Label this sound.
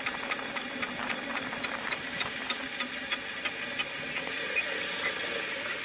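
bicycle wheel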